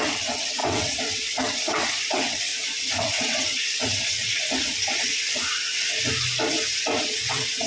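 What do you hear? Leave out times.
Shallots sizzling as they fry in hot oil in a pan.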